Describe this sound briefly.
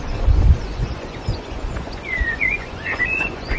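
Small birds singing in scrubland.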